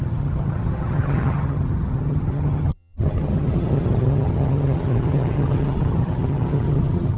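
Steady low rumble of a car driving, road and wind noise, with a sudden dropout to silence for a moment about three seconds in.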